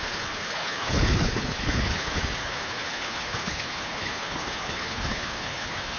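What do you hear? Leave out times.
Heavy hailstorm with rain: a steady, dense hiss of hailstones and rain pelting the street and parked cars.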